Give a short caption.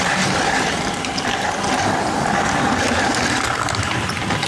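S-gauge model train rolling along the track, heard close up from the flatcar riding on it: the small electric motor and gears of a Flyonel Docksider switcher running steadily, with wheel rumble and small clicks over the rail joints.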